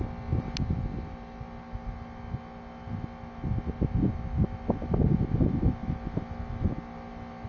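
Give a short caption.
Gusty wind from an approaching haboob buffeting the microphone in irregular low rumbles over a steady hum.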